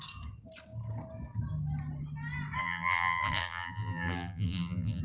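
A rooster crows once, a long call starting about halfway through and dropping in pitch at its end. Under it runs a low hum, with a few sharp clicks.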